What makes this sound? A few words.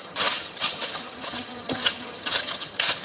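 insects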